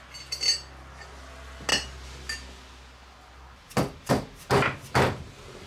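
Soft-faced mallet striking a new ring gear to seat it onto a Chrysler 9.25 differential carrier: a quick run of blows starting about three and a half seconds in, then two more near the end. Before that, a few light metal clinks as the ring gear bolts are started.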